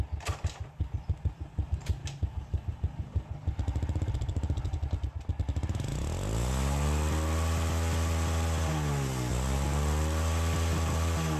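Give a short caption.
Alpha 202 motorcycle engine running through its original stock Honda muffler, heard at the muffler tip: a low idle with distinct exhaust pulses.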